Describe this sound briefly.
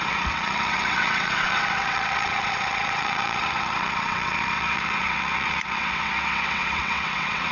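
Go-kart engine running at speed, heard from on board the kart.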